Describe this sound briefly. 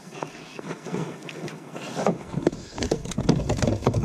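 Knocks, scrapes and rustling as a hooked largemouth bass is brought in and lifted aboard a plastic Bonafide SS107 fishing kayak, with rod and gear knocking on the hull.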